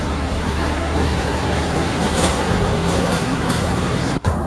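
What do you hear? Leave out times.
Steady low engine hum with a continuous rumble, as from a motor vehicle running nearby, with a few faint high chirps over it.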